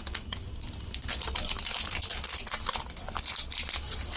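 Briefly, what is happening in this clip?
Plastic wrapper of a Chupa Chups Sour Belt soft candy being crinkled and torn open by hand. The crackling comes in several spells with short pauses between them.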